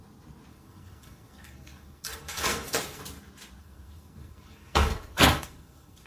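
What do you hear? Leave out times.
A kitchen oven being loaded: a rattling, scraping stretch as the door is opened and the baking dish slid in.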